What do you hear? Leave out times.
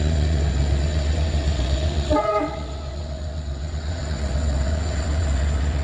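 Diesel locomotive passing close by.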